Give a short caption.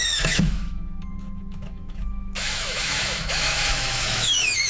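Electric screwdriver driving two Phillips screws into a deadbolt latch faceplate in two separate runs. Each run ends in a falling whine as the motor winds down.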